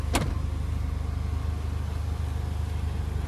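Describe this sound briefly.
Renault Mégane RS engine idling, heard inside the cabin as a steady low hum.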